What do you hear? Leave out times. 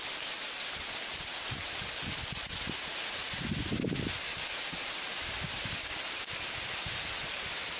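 Leaves and branches rustling as a person climbs and shifts about in a tree.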